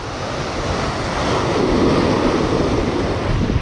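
Sea waves surging and breaking over shoreline rocks, swelling to a peak around the middle, with wind buffeting the microphone.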